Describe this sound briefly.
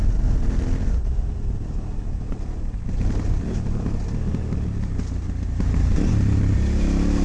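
KTM 950's V-twin engine pulling along a dirt trail.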